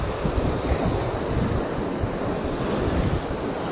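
Wind buffeting the microphone over the steady wash of surf breaking on a rocky shore.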